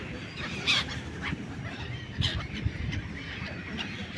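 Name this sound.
gull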